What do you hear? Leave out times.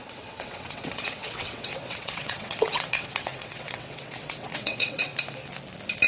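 Eggplant slices being set and moved in an aluminium wok on a gas burner: a steady low sizzle and hiss.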